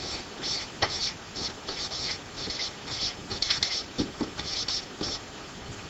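Stylus writing a word on a tablet: a faint string of short scratchy pen strokes, pausing briefly near the end.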